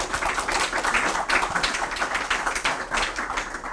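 Audience applause, many hands clapping at once, dying away near the end.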